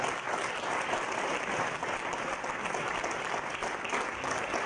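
Audience applauding steadily, a dense patter of many hands clapping at once, at the close of a talk.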